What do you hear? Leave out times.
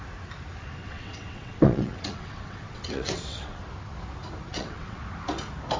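Small metal parts clicking and clinking as bolts and pipe fittings are handled and fitted to a metal valve assembly.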